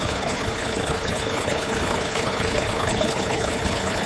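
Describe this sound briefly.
Mercedes-Benz OM 501 LA V6 turbo diesel of an Actros truck idling steadily, heard close up at the engine bay.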